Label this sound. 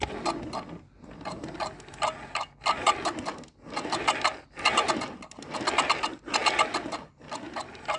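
model train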